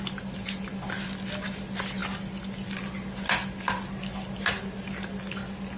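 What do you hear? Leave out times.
Wet squishing as a spoon and hand mix chicken pieces into a curd-and-spice marinade in a plastic tub.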